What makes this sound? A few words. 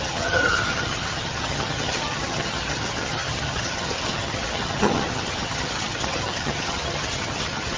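rain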